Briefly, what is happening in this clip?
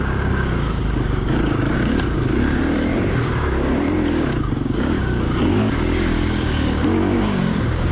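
Mountain bike ridden along a trail, heard from a camera on the bike or rider: a loud, steady rush of riding noise with rattles and scrapes, and a low hum that rises and falls.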